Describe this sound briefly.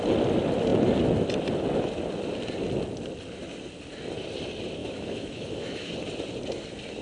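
Mountain bike riding over a rocky track: the tyres rumble on the rock and the bike rattles, with wind rushing on the helmet-camera microphone.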